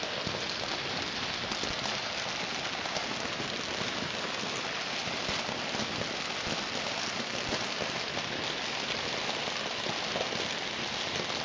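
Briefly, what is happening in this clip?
Dense, continuous crackling of countless firecrackers and fireworks going off across the city, merging into a steady hiss of rapid pops.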